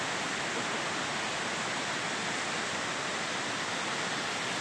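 Steady rushing of a shallow river running over stones and rapids.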